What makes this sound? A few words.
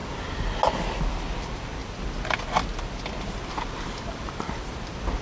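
hand tools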